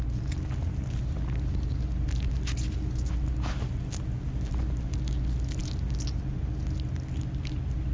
Wet Flesh & Blood Squeeze and Gush
Sounds of wet flesh being squeezed and gushing. Created by squeezing a wet Shammy cloth.
death, foley, squelch, flesh, gore, squeeze, bloodsplat, intestines, horror-fx, horror, horror-effects, splat, blood